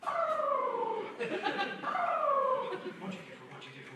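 Two long howls, one after the other, each sliding down in pitch.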